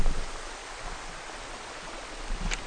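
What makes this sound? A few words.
ocean waves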